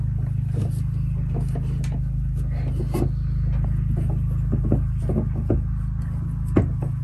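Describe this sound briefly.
Soft, scattered clicks and rubbing from hands tying handspun dog-hair warp yarn onto the wooden rod of a rigid heddle loom, over a steady low hum.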